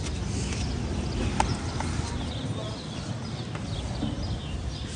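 Outdoor poolside ambience: a steady low rumble with scattered short high chirps and clicks, one sharper click about one and a half seconds in.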